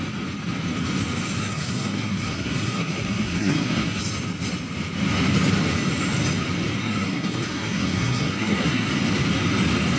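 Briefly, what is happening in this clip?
Pertamina fuel tank wagons of a freight train rolling past close by: a steady rumble and rattle of steel wheels on the rails, dipping briefly a couple of times as the wagons go by.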